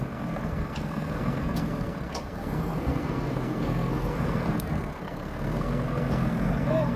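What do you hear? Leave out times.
Tractor engine running and driving a PTO-mounted post-hole auger as it bores into the soil.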